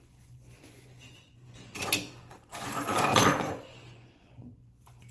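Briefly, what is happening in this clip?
Bunches of keychains with metal key rings and clasps jangling and clinking as they are lifted and shaken, in four bursts with quieter gaps between.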